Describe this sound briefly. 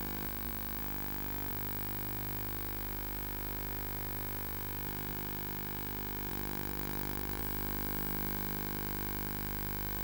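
Steady electrical mains hum with many overtones and a hiss over it, the noise floor of a soundless archival film transfer.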